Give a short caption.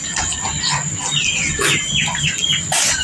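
Small birds chirping over a steady high-pitched insect drone, with scattered small clicks.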